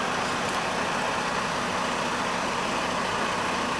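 Semi truck's diesel engine idling steadily close by, a constant low rumble.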